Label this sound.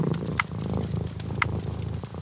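cat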